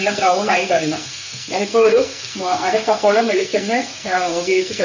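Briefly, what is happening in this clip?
Chopped onions sizzling in coconut oil in a nonstick frying pan as a spatula stirs them. Short broken stretches of a pitched sound lie over the sizzle.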